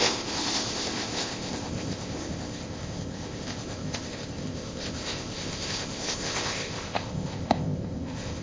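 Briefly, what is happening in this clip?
Food sizzling as it fries in a pan, with now and then a light scrape or clink of a utensil.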